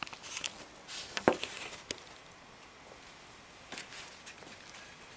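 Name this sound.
pounce pad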